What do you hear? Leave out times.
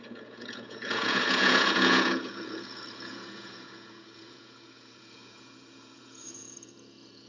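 Benchtop drill press running with a steady motor hum while its twist bit bores into a pine board.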